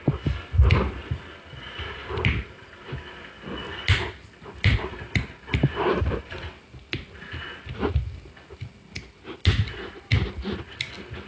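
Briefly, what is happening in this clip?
Plastic wrapper of an L.O.L. Surprise toy ball crinkling and clicking as it is turned in the hands and picked at with fingertips and nails: irregular sharp clicks and crackles, a dozen or more, with soft rustling between them.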